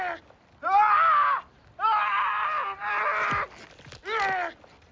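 A man screaming in pain with a knife driven through his hand: a string of short, loud cries, each under a second long, several dropping in pitch as they end.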